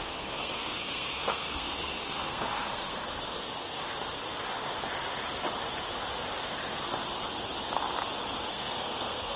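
Cicadas singing in a steady, high-pitched chorus. A few faint crunches of footsteps on a gravel path.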